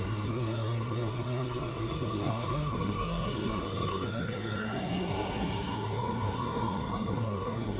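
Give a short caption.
Metro train pulling out of an underground station and accelerating away: its motors whine in tones that rise in pitch as it gathers speed, over a steady rumble of wheels on the rails.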